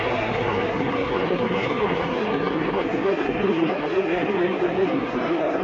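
Athens metro train pulling in past the platform: a steady rumble of wheels on rail, with a motor whine that falls slowly in pitch as the train slows.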